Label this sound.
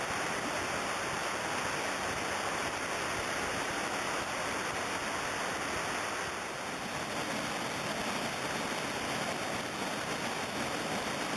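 river rapids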